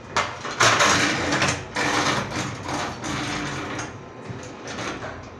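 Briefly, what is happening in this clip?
Scattered metallic clicks and knocks from a hand tool working on a door closer's arm.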